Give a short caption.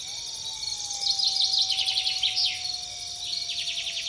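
A steady, high-pitched chorus of insects.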